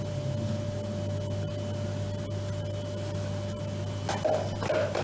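Over a steady low hum, a few short knocks and scrapes come about four seconds in: a metal spatula against a bowl as whipped cream is scooped up.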